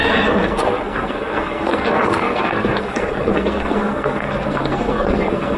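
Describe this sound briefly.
Hardtail Magnum Peak T7 electric mountain bike rolling down a rocky dirt trail: tyres crunching over dirt and loose stones, with many small knocks and rattles as the bike bounces over rocks and bumps.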